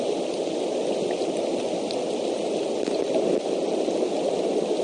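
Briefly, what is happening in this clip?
Steady rain heard as an even hiss through the nest camera's outdoor microphone.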